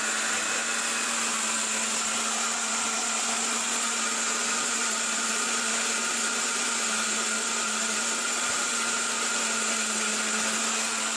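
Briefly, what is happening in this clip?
Electric mixer grinder running steadily at one unchanging pitch, grinding ginger and garlic with a little water into a paste.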